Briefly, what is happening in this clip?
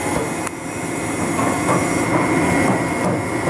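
Machine-shop background noise.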